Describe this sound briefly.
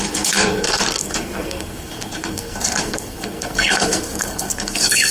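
Fingers rattling the wire bars and the clip-on plastic feeder cup of a small budgerigar cage: scattered clicks and clinks.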